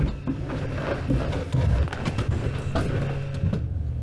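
Footsteps and light knocks, irregular and unhurried, of a person getting up from a desk and walking away across a classroom floor.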